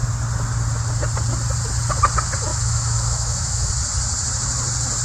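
Chickens clucking softly a few times, loudest about one and a half seconds in, over a steady high hiss and a low hum.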